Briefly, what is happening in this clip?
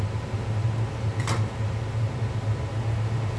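Steady low hum of commercial kitchen machinery running beside a flat-top griddle.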